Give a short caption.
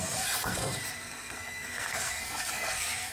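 Traxxas TRX-4M RC crawler, front axle fitted with overdrive gears, crawling over concrete rocks: small electric motor and gear drivetrain whining steadily, with several knocks of tyres and chassis against the rocks.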